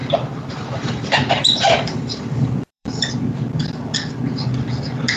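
A dry-erase marker squeaking and scratching against a whiteboard in short strokes as words are written. There is a brief break to silence about two and a half seconds in.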